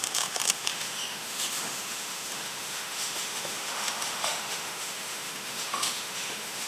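Crinkling, crackling thin plastic film as a prepackaged communion cup is peeled open and the wafer taken out. A cluster of sharp crackles comes about half a second to a second in, followed by scattered quieter crackles.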